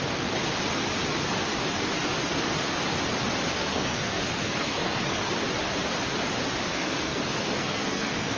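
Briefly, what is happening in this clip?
Waterfall.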